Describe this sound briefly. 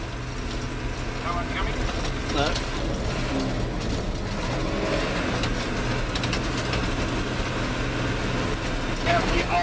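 Hino four-wheel-drive coach's engine running steadily on a dirt road, heard from inside the vehicle as a low hum.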